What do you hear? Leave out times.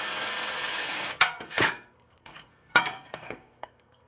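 Cordless drill running in aluminium angle.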